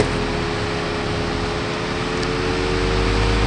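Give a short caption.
A Jeep's engine works slowly under load crawling over rock.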